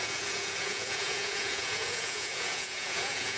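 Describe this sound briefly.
CNC plasma torch cutting steel plate: a steady, loud hiss of the plasma arc with a steady high tone running through it.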